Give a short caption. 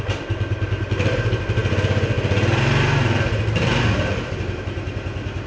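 Single-cylinder four-stroke engine of a 1976 Honda XL175 dirt bike running.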